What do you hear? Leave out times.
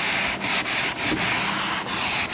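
Whiteboard duster wiping marker ink off a whiteboard.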